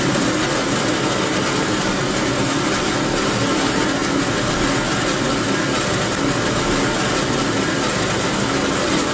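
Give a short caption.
Pet grooming blow dryer running.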